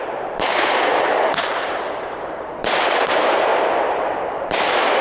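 A 25-shot consumer firework cake firing: six sharp reports about a second apart, each followed by a crackling hiss from glitter stars. The reports are loud enough to pass for a 20 mm calibre cake.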